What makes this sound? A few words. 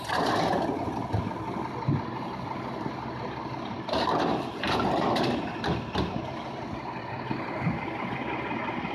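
air brake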